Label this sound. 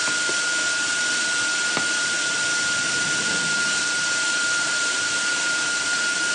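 hammer on anvil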